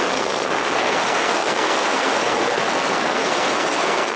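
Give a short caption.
MFD Crosswind Nimbus Pro RC plane in flight, heard from a camera on its back.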